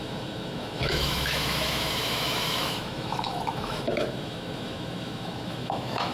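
Water pouring for about two seconds into the cut-off top of a plastic pop bottle, filling it, followed by a few light knocks and clicks.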